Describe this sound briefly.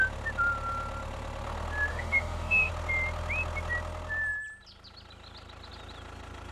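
Tractor engine running steadily with a low rumble, with short high bird-like chirps over it.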